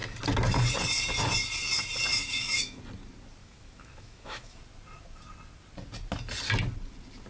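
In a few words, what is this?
wire brush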